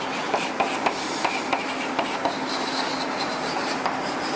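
Chalk writing on a blackboard: a string of short sharp clicks and scratches as the letters are made, over a steady hiss and a low hum.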